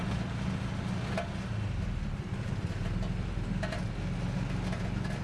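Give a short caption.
Mototaxi's small motorcycle engine running steadily under way, heard from inside the passenger cab, with frequent short knocks and rattles.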